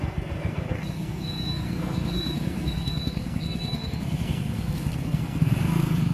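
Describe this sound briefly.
A vehicle engine running close by.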